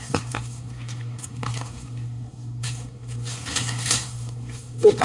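Handling noise from plush catnip cat toys and their cardboard backing card: scattered rustles and a few short, sharp snaps as the toys are pulled free and handled. A louder cluster comes near the end.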